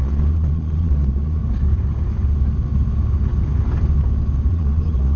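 Tecnam P2002JF light aircraft's Rotax engine and propeller running steadily at low power, heard inside the cockpit as an even low drone.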